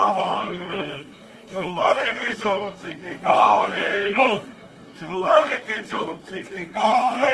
estonia, mooste, folk singers
south estonian folk singers